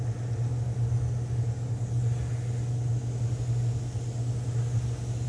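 Steady low hum of an electric motor from the airbrush spray-booth setup, with a faint airbrush hiss as paint is sprayed.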